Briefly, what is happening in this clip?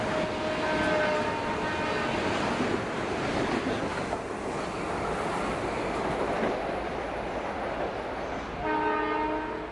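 Metro-North electric commuter train running out past the platform with a steady rushing rumble of wheels on rail.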